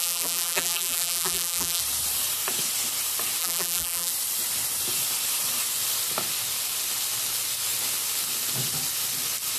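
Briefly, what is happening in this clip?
Meat, bell pepper and tomato sizzling steadily in hot oil in a nonstick pot, stirred with a wooden spatula that scrapes and clicks against the pan now and then.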